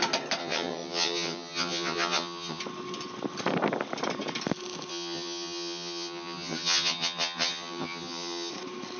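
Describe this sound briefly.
Hand hammer striking steel, knocking a pipe into line through an excavator bucket's pin bosses, in repeated clusters of quick metallic blows. A steady hum runs underneath.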